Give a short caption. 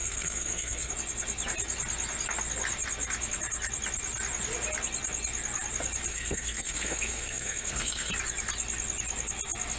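Night insects, likely crickets, trilling steadily on one high pitch. Scattered faint clicks and rustles run under them.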